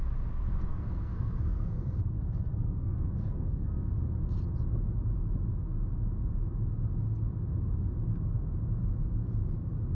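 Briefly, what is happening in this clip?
Inside the cabin of a moving 2004 Volkswagen Golf Mk5 with a 1.6 FSI naturally aspirated four-cylinder petrol engine: engine and road noise make a steady low rumble.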